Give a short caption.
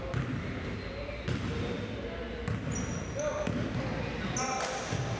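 Basketball being dribbled and bouncing on a hardwood gym floor, with sneakers squeaking in short high chirps and players and spectators calling out.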